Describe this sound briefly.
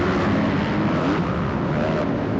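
A pack of motocross dirt bikes racing, their engines revving up and down as they accelerate and shift, with many overlapping pitches rising and falling.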